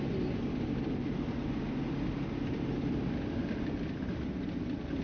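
Campervan engine and road noise heard from inside the cab, a steady drone as the van climbs a steep mountain pass.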